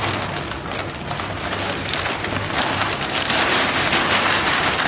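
Potting soil pouring from a plastic bag into a large terracotta pot: a steady pattering rustle of falling soil and crinkling bag, heavier after about two and a half seconds.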